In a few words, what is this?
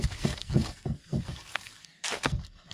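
jigsaw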